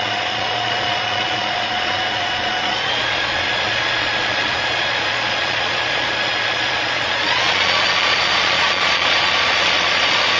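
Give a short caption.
Toppin cordless stick vacuum cleaner running with a steady high whine.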